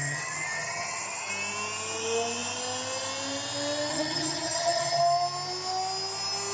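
6040 CNC router milling 4 mm Delrin with a small end mill: the spindle gives a steady high whine over the cutting noise. Several stepper-motor tones glide slowly upward in pitch as the axes move along the toolpath.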